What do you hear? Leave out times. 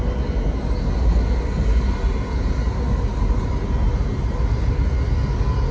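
Steady rumble of a moving passenger train heard from inside the carriage, with a faint steady whine over it.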